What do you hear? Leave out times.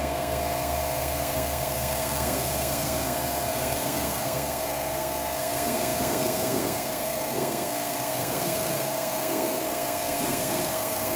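Pressure washer running with a steady whine and low pulsing hum from its motor and pump, its water jet hissing as it sprays down the car.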